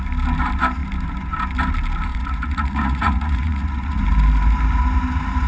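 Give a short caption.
M923A2 5-ton 6x6 military truck driving off-road, its Cummins turbo-diesel inline-six running steadily under load, the sound swelling and easing, with scattered knocks from the truck over rough dirt.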